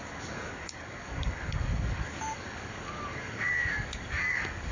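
Crows cawing, mostly in the second half, with two sharp snips of small pruning shears, about a second in and about four seconds in, cutting damaged berries out of a bunch of grapes.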